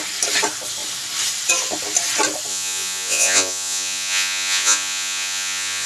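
A metal spatula scrapes and knocks against a metal kadai as fried potato and paneer chunks are stirred through thick masala, in irregular strokes about once a second. A low sizzle of the masala frying in oil runs underneath.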